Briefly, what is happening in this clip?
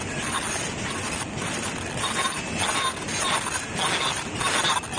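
Plastic bag making machine running: a steady mechanical din with faint high whines, broken by repeated knocks of the machine's strokes.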